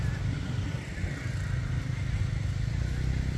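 An engine running steadily, a low drone without rises or falls.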